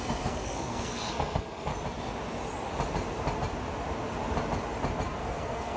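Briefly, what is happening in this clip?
Tokaido Shinkansen N700A trainset running past at low speed, its wheels rumbling and clattering over the rails.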